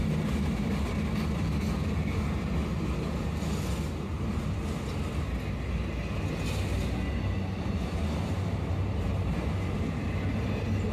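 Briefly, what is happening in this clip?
Norfolk Southern freight train led by two EMD SD70ACe diesel locomotives passing close by: engine rumble.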